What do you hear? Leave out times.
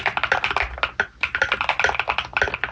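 Custom mechanical keyboard being typed on quickly: a Varo AC067 with factory-lubed Pure Berry switches on a gasket-mounted aluminium plate, Drop MT3 keycaps, tape mod and Thinsulate foam.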